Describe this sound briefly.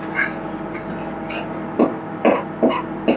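Microwave oven running with a steady hum, under scattered clinks and knocks of hands and a spoon working flour in a glass bowl.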